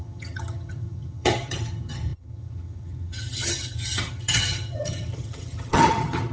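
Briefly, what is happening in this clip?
Steel ladle clinking and scraping against a stainless steel bowl as buttermilk is stirred.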